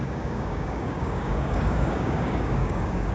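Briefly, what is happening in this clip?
Compact coil cut-to-length line running, decoiler, straightener and servo feeder working together, giving a steady, low mechanical rumble with a faint high whine that comes and goes.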